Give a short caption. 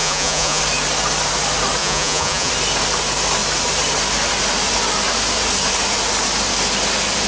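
Steady hiss and hum of automatic syringe assembly machinery running on a factory floor, an even noise with a faint steady hum underneath.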